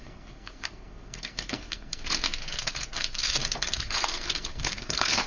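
A foil trading-card pack wrapper being torn open and crinkled by hands in nitrile gloves: a few faint clicks at first, then steady crackling and crinkling from about two seconds in.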